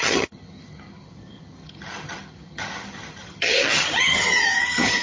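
A sudden loud smack, then high-pitched screaming, with cries that waver and fall in pitch.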